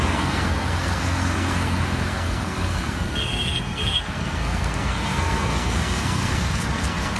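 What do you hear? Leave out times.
Road traffic: a steady flow of cars and motorcycles passing on a multi-lane road, engines and tyres.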